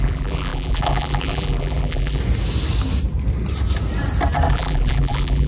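Light scratching and tapping of a twig against a wooden bench as a cat paws and bites at it. The short rustles come in clusters, about a second in and again near five seconds, over a low steady rumble.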